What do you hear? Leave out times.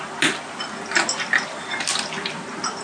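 Two cats eating dry kibble: scattered faint crunches and sharp clicks at an irregular pace.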